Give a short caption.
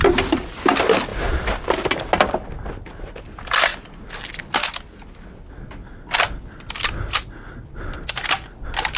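Battle gunfire.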